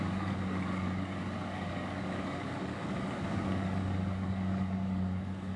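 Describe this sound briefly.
Kubota DC70 combine harvester's diesel engine running steadily under load as it cuts and threshes rice.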